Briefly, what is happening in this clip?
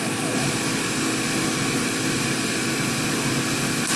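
Low, steady hiss with a faint hum.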